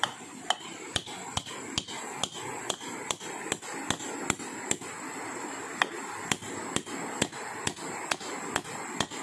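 Repeated blows of a hand tool striking wood, about two a second and evenly paced, with a short pause around the middle, over a steady background hiss.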